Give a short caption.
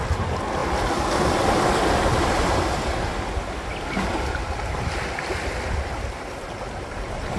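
Sea waves surging onto a rocky shore and washing back, swelling and easing in several surges.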